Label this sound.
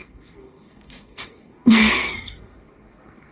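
exhale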